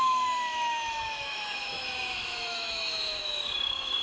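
Rover 1S60 gas turbine spooling down after shutdown, its whine made of several tones that all fall steadily in pitch.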